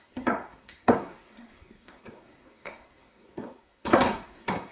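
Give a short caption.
Small clicks and taps of plastic and metal airsoft gearbox parts being handled and fitted by hand: the cylinder assembly, tappet plate and spring going into the open gearbox shell.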